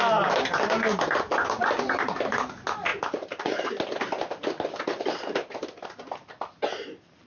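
A group clapping by hand, with cheering shouts at first; the applause thins out over the second half and dies away shortly before the end.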